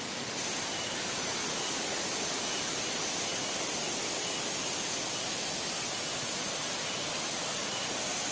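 Small waterfall and mountain stream rushing steadily, an even hiss of falling and flowing water.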